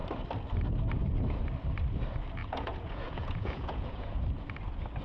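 Wind buffeting the microphone of a mountain bike's handlebar camera, with the bike rattling over a rough dirt trail: scattered sharp clicks and knocks, the loudest about two and a half seconds in.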